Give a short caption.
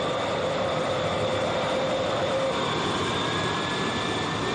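Jet airliner engines running: a steady rush with whining tones.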